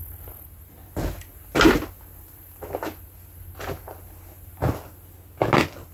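Footsteps: a run of irregular knocks and thuds about a second apart, the loudest about one and a half seconds in.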